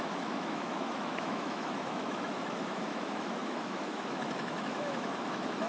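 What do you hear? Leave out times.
Steady rushing noise of a mountain stream running under a snow bridge.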